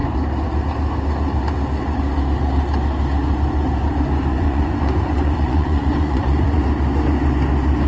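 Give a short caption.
Tracked rice combine harvester running steadily as it cuts standing paddy, growing gradually louder as it comes closer.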